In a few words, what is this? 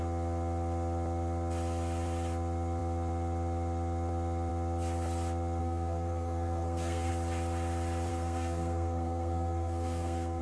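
hum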